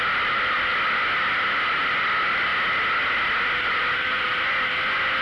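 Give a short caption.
Street stock dirt-track race car's engine running hard at racing speed, loud and continuous.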